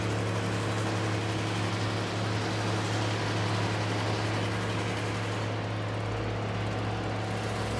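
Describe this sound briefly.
Rivet hammer generator running steadily: a constant engine drone over a strong low hum.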